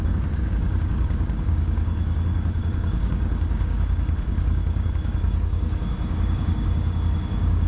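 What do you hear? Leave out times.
ATV engine running under way.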